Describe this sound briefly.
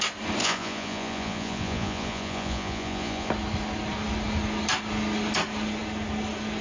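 Sawmill machinery running with a steady hum, broken by sharp knocks.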